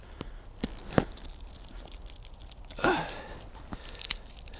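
A few crunching footsteps on thin snow over forest litter, one breath or sniff a little past halfway, then light crackling as a pine cone is picked up from the snowy ground.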